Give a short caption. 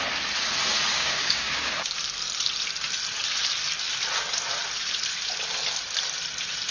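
A fine spray of watering water falling on potted succulents, a steady rain-like patter of drops hitting soil, leaves and plastic pots.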